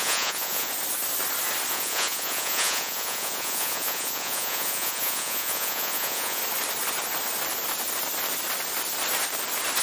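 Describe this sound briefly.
Han's Laser fiber laser cutting machines cutting thin stainless steel sheet: a steady, loud hiss of the cutting head's gas jet as it burns through the metal.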